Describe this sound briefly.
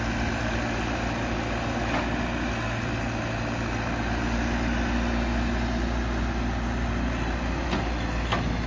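Caterpillar 312 hydraulic excavator's diesel engine running steadily as it digs and loads earth.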